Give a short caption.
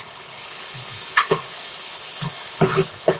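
A long metal spoon stirring water and chopped herbs in a large aluminium cooking pot.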